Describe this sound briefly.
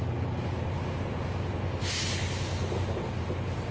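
Inside a 2011 NABI 416.15 (40-SFW) transit bus under way: the Cummins ISL9 diesel and the drivetrain give a steady low drone with road rumble.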